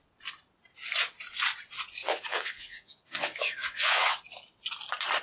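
Plastic blister packaging crinkling and tearing as it is pulled apart to free a small padlock, in several crackling bursts with a few sharp snaps.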